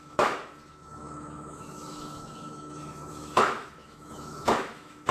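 Meat cleaver chopping through fried chicken onto a plastic chopping board: one sharp chop about half a second in, then three more about a second apart from about three and a half seconds in. A steady hum runs underneath.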